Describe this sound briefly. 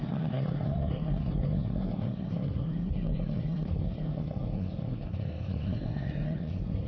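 Yamaha Chappy 80cc two-stroke moped engine riding away after passing close by.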